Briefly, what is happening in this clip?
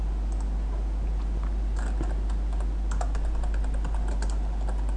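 Typing on a computer keyboard: irregular runs of quick key clicks with short pauses between words, over a steady low hum.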